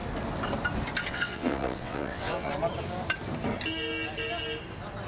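Busy street noise with scattered voices, cut by a vehicle horn sounding three quick beeps about four seconds in.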